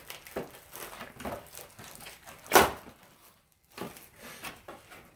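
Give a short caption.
Plastic wrap crinkling and tearing as it is peeled off a foam tray of ground turkey.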